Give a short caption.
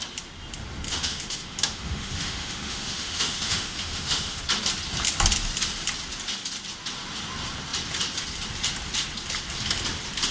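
Heavy storm downpour with gusting wind.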